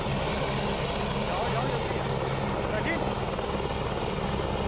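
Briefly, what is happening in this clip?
Light helicopter running on the ground with its rotors turning: a loud, steady rotor and turbine noise that does not rise or fall.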